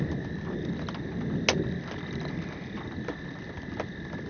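Outdoor ambience under a storm: wind noise on the microphone with a faint steady high tone and scattered sharp clicks, the loudest click about one and a half seconds in.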